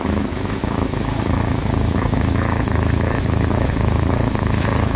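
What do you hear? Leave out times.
Kitten purring close up, a faint low rumble with a fast fluttering pulse that swells and eases in loudness.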